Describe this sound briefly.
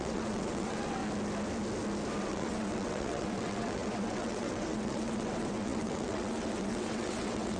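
Engines of several 1000cc four-cylinder MotoGP racing motorcycles running together on the starting grid: a loud, steady, blended engine note.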